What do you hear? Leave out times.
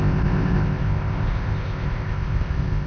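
Bajaj Dominar motorcycle's single-cylinder engine running at low speed as the bike rolls slowly along.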